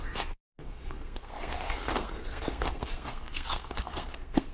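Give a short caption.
Close-miked eating.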